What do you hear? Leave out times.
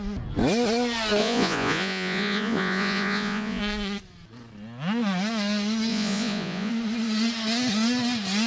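Motocross dirt bike engine revving hard as it is ridden round a dirt track, its pitch climbing and falling again and again with the throttle and gear changes.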